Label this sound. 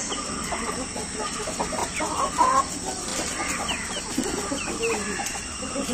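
chicken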